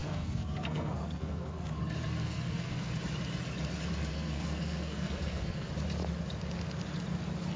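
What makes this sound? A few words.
pickup truck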